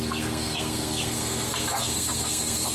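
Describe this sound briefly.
Backyard chickens clucking.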